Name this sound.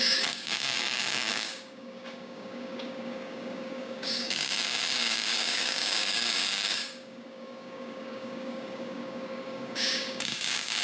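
welder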